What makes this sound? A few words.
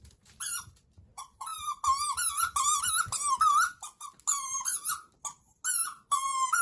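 squeaky toy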